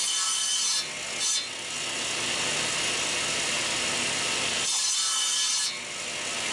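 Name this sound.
table saw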